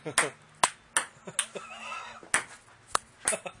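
Table tennis ball clicking off paddles and the table in a casual rally: a string of sharp clicks about half a second apart, with a short break in the middle.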